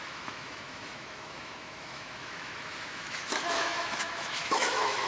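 Tennis serve on an indoor clay court: a steady rushing background, then a sharp racket-on-ball hit about three and a half seconds in, and a second knock just under five seconds in as the ball comes back, each followed by louder pitched sound.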